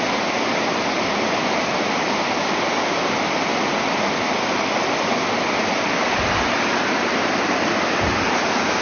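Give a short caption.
Shallow whitewater rushing steadily down a broad bare rock slab at the top of a slide waterfall, an even, unbroken rush.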